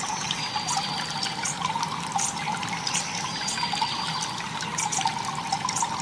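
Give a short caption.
Steady rushing of a mountain river over rocks and rapids.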